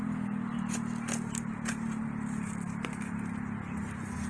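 A low-pitched engine hum running steadily, with scattered light clicks and scrapes of soil and wire being worked.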